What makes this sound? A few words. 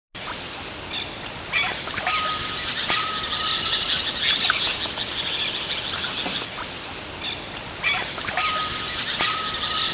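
rainforest ambience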